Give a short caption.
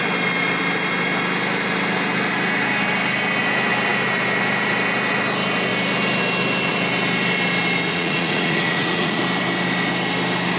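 1992 GMC Sierra pickup's gasoline engine idling steadily, heard close up in the open engine bay.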